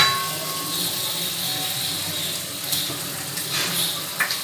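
Raw chicken pieces going into hot masala in a kadhai, sizzling steadily. Just after the start a sharp metallic clank rings on briefly, and a few lighter knocks follow later.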